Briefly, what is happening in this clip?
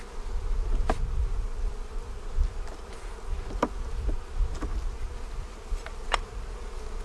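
A honeybee colony humming steadily from an open hive, with a handful of sharp clicks from a hive tool prying wooden frames apart, over a low rumble.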